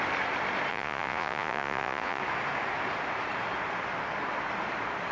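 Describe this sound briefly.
Steady road-traffic noise from a busy multi-lane highway: a continuous wash of tyres and engines from passing cars, vans, trucks and buses, with no single vehicle standing out.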